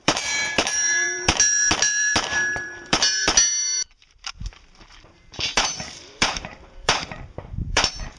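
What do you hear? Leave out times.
Pistol shots fired in quick strings at steel plate targets, with hits ringing out as a clang after the shot.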